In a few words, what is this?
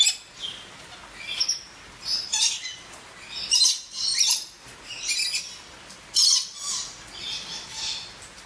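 parrot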